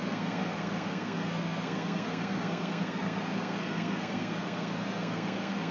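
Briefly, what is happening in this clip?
Steady low electrical hum with a few faint, short clicks.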